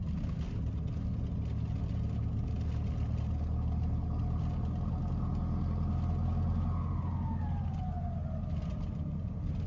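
Ford F1000 pickup's turbodiesel engine running under way, heard from inside the cab, its low drone building for several seconds. Past the middle, a high turbo whistle slides down in pitch.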